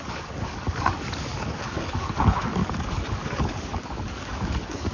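Dog sled gliding over packed snow: the runners hiss and scrape, with wind rushing over the microphone and uneven low bumps.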